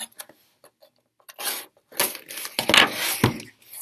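Cardboard shipping box being opened by hand: rustling and scraping of the cardboard flaps, loudest about two and a half seconds in, with two sharp knocks.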